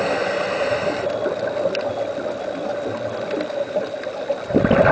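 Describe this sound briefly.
Scuba regulator breathing heard underwater.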